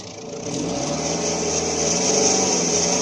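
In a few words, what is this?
car engine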